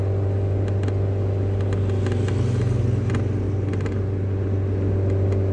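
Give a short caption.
Steady low motor drone with a few light clicks and rattles.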